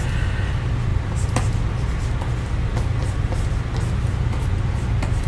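Stylus pen lightly scratching and tapping on a Wacom drawing tablet, with a few faint clicks, over a steady low hum.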